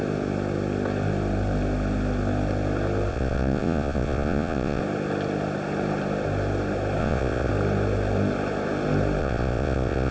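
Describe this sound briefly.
Steady engine hum, even in pitch and level, as from a vehicle moving slowly.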